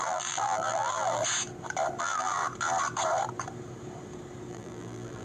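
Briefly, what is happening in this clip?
A man's recorded voice played back slowed down through a Samsung phone's small speaker by the Ultra Voice Changer app's Slow Motion effect, saying "Leave the money outside my house, I'll be there at eight o'clock". The playback sounds thin and tinny with no bass.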